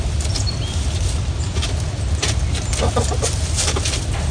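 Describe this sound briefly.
Hens, Buff Orpingtons among them, clucking softly in short bursts.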